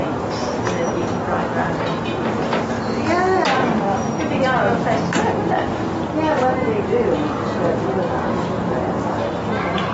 Yorkshire Sculpture Park, West Bretton, UK - Entrance to the Yorkshire Sculpture Park
Sitting above the entrance to the Sculpture Park, you can hear some strange metallic sounds as people walk over the metal grating that covers the path.
Recorded on zoom H4n
Used audacity's low-pass filter at 100Hz to reduce wind noise.
1 February 2015, 14:38